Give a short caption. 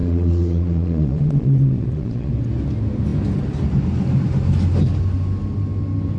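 ZiU-682 trolleybus traction motor whining down in pitch as the trolleybus slows, over a steady low rumble of the running vehicle.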